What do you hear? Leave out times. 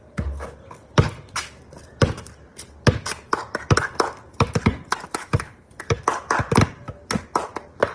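A basketball bouncing on a concrete driveway as it is dribbled.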